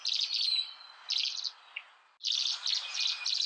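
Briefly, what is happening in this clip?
Birds chirping: quick runs of short, high chirps repeating over and over.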